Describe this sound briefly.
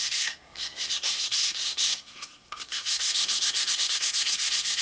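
Sandpaper rubbed by hand along the edges of a wooden vise jaw, 240 grit knocking off the edges. Quick back-and-forth scratching strokes come in several spells with short pauses between them.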